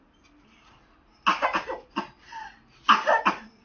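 A person coughing in two short fits about a second and a half apart, each fit a few quick coughs.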